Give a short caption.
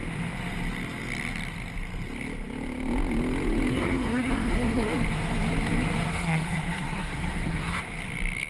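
Motocross bike engine under race throttle, revving up and dropping back again and again as the rider accelerates and rolls off.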